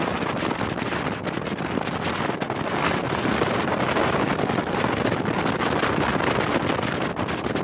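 Wind buffeting the microphone hard over the steady rush of a RIB speedboat running at speed across the water.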